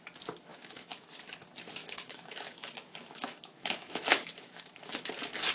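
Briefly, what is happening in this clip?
Packaging being opened by hand.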